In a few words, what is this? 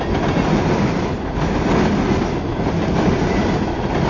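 freight train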